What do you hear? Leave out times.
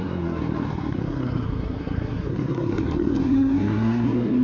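Honda CRF450R's single-cylinder four-stroke engine revving hard and backing off over and over as the dirt bike is ridden around a motocross track.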